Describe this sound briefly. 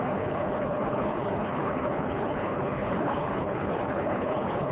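Heavy industrial machinery of a coal-yard stacker-reclaimer running: a steady mechanical hum with a few held tones from its drives, and runs of faint, short, high chirps.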